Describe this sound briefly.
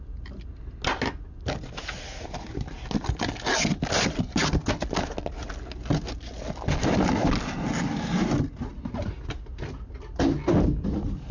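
A taped cardboard shipping case being cut and pulled open: tearing and scraping of cardboard and packing tape with sharp knocks.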